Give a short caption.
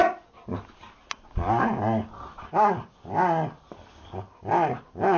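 Husky making its bleating, baa-like vocalisations.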